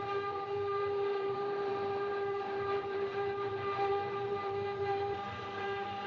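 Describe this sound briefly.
Multi-spindle CNC wood router with its electric spindles running together, a steady high whine over the rough noise of the bits cutting into wooden blocks.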